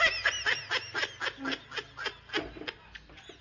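Laughter: a long run of quick ha-ha bursts, about four to five a second, fading out near the end.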